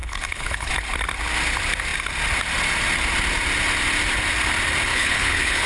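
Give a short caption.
Racing kart engine running at speed, its note rising and falling through the corners. The sound is picked up by a helmet-mounted camera, with heavy wind and vibration buffeting on the microphone.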